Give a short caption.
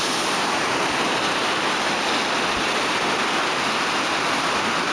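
Low ocean waves breaking and washing up a beach.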